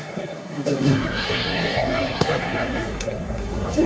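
A sharp pop right at the start as a pitched softball smacks into the catcher's mitt, followed by players and spectators calling out and cheering.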